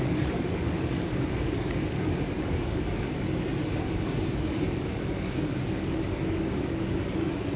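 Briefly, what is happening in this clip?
Electric commuter train running at the platform: a steady rumbling noise with a held hum that fades slowly away.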